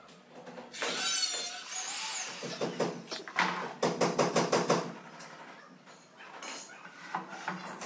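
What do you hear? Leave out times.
Electric power tools working wooden stair treads.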